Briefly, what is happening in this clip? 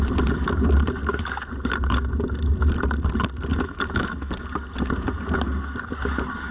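Mountain bike ridden over a rough dirt and rock forest trail: a continuous rumble of tyres and frame with frequent sharp rattles and knocks from bumps, and wind noise on the microphone.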